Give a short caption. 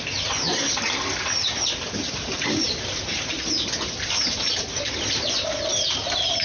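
Birds chirping.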